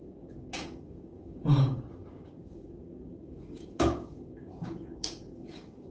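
Playing cards being flipped and laid down on a tabletop in turn: a scattering of light, sharp slaps, with one louder knock a little under two seconds in.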